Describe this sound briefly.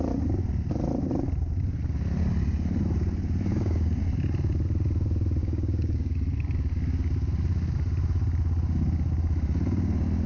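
Single-cylinder four-stroke dirt bike engine running on a trail ride, its revs rising and falling with the throttle.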